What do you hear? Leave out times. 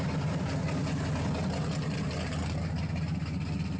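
First-generation Chevrolet Camaro SS's V8 running at low speed as the car drives slowly past, a deep steady exhaust note.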